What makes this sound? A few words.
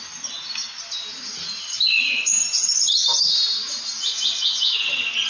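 bird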